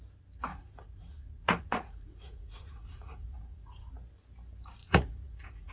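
Metal spoon digging through shaved ice and toppings in a large glass bowl: scattered soft clicks and scrapes, with one sharper click about three-quarters of the way through.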